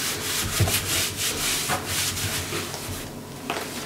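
Damp non-scratch sponge rubbing back and forth over a painted cabinet door, a quick run of scrubbing strokes that stops about three seconds in, followed by a couple of faint clicks.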